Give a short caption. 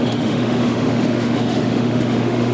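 A steady mechanical hum of kitchen equipment, with intermittent clicks and clatter as a knife cuts a cheesesteak on a metal-edged prep counter and the sandwich is rolled up in deli paper and aluminium foil.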